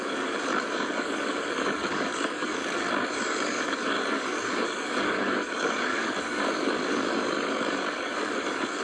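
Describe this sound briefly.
Shortwave static hissing steadily from the loudspeaker of a Sony ICF-F12S portable radio while its analog tuning knob is worked across the band. No clear station comes through.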